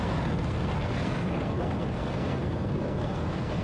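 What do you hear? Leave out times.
Jet airliner engines at close range.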